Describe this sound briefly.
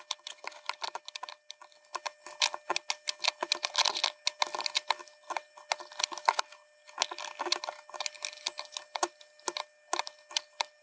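Dense, rapid clicking and tapping from hand-soldering LED leads on a circuit board with a soldering iron and solder wire, over a steady hum of several tones. It starts and stops abruptly.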